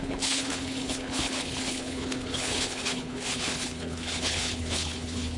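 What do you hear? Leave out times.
Footsteps crunching through dry fallen leaves at a steady walking pace, with a steady low hum underneath.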